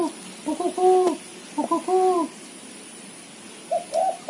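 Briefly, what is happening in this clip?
Female spotted dove giving its rapid 'ketrekan' call: quick runs of short coos that rise and fall in pitch.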